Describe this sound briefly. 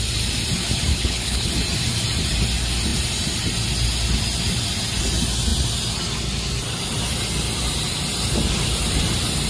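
Pipe laser cutting machine cutting a steel pipe: a steady loud hiss over a low machine hum.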